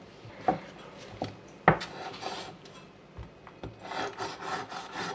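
A kitchen knife knocks sharply against a cutting board a few times. About three and a half seconds in it starts sawing through an oxtail joint in quick strokes, about five a second, the blade scraping on the board.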